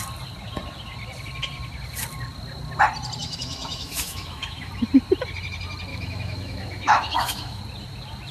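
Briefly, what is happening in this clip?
Outdoor evening ambience.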